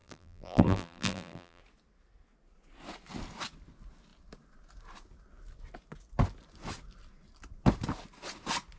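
A climber's hands and shoes on a boulder: a series of sharp slaps and knocks with scuffs between them, irregularly spaced, the strongest about half a second in and again near the end.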